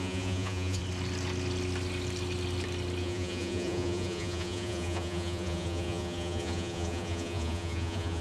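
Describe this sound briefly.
A steady low electric-motor hum holding several fixed pitches, with faint scattered crackles over it.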